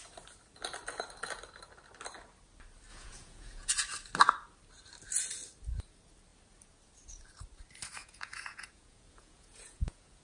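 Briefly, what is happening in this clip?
Small plastic toys and containers and a soft pink piping bag handled close to the microphone: scattered rustling, rubbing and tapping sounds with a few short squeaks, separated by quiet gaps.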